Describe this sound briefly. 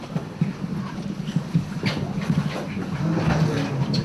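Crowd in a packed room: low indistinct murmuring and shuffling, with scattered clicks and knocks of people and the camera being jostled.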